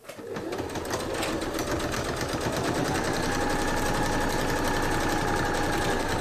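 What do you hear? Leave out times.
Electric domestic sewing machine stitching a corset gusset seam.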